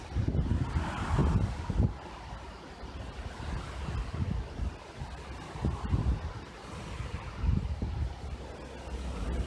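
Gusty wind buffeting the microphone in uneven low rumbles, strongest about a second in and again near the six- and eight-second marks, over a steady rush of wind through tall grass and trees.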